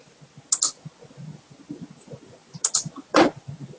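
A few short, sharp clicks from computer controls on a near-silent background: a pair about a second in, another cluster near three seconds, and the loudest single click just after that.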